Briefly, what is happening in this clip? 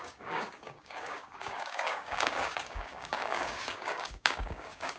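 A cat scrabbling and pouncing on tatami mats while chasing a wand toy: irregular scuffs, paw taps and scratchy rustles as its paws and the toy's string drag across the woven straw.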